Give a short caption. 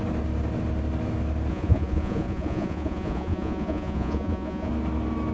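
Volvo B7TL double-decker bus's six-cylinder diesel running on the move, heard from inside the upper deck, with the engine cooling fan's steady whine, the 'hoover' sound, over the low engine drone.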